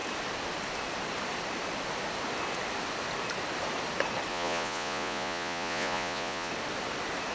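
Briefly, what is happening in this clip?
Fast, rain-swollen river rushing over rocks in a steady, even wash of water noise.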